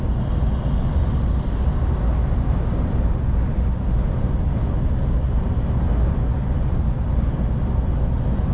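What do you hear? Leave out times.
DAF truck driving at a steady pace: a constant low rumble of engine and road noise with no changes in pitch or load.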